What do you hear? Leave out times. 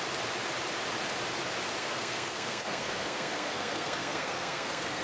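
Steady rain, with the rush of a swollen, muddy stream.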